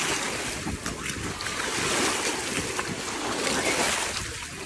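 Small sea waves washing and breaking at the shoreline in shallow water, with wind buffeting the microphone.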